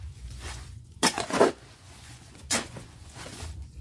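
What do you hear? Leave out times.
A hoe chopping and scraping through damp sand-and-cement mix in a steel wheelbarrow.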